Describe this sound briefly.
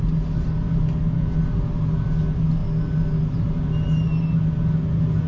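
John Deere 135P excavator's diesel engine running steadily under load, heard from inside the cab as the machine pushes dirt with its dozer blade.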